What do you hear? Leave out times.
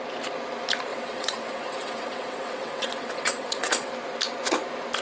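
Close-up chewing of a loaded tuna sub sandwich.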